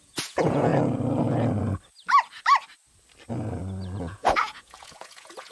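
Small dog growling, then two short high yaps, then growling again.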